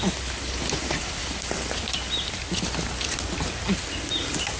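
Scattered light clicks and taps, roughly one every half second to a second, from young Barbary macaques clambering on a dead tree trunk, with a few short high chirps over a faint low rumble.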